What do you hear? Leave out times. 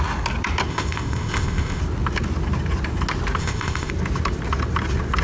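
Irregular small clicks and scrapes of a screwdriver and pick tool prying at the plastic housing and clips of a Porsche Boxster instrument cluster, with a few sharper snaps.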